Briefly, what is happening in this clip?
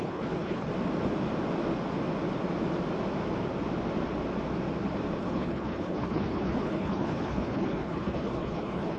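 Steady road and tyre noise of a car being driven.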